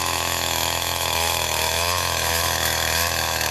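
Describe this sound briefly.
Homelite XL two-stroke chainsaw running at high revs while cutting through a log, its pitch wavering under load.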